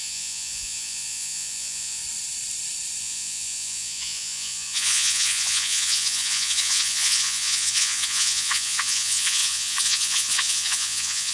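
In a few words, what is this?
frying pan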